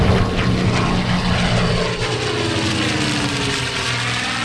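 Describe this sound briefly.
P-51 Mustang's Merlin V-12 engine and propeller at power during a low curving pass.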